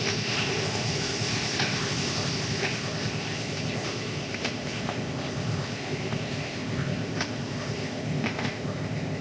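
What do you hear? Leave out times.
Meat and chopped tomatoes sizzling in a stainless steel pot on a gas stove, stirred with a wooden spatula that knocks against the pot now and then.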